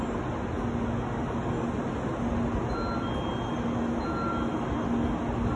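N700-series Shinkansen train running slowly alongside the platform as it pulls in: a steady rumble of wheels and running gear with a low hum. A short high beep sounds three times in the second half.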